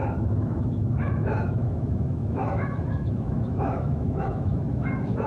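Dogs barking over and over, about ten barks in six seconds, unevenly spaced and overlapping, agitated by a hot air balloon passing low overhead. A steady low rumble runs underneath.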